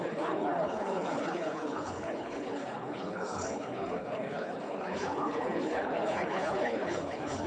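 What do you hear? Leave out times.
Many people talking at once: the overlapping chatter of a party crowd in a hall, with no single voice standing out.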